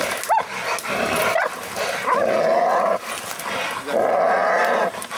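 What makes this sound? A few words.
dog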